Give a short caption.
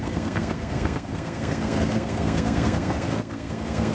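Bell UH-1 Huey helicopter in flight, heard from inside the cabin: the continuous beat of its two-blade main rotor over the steady whine of its turbine, with a few steady tones running underneath.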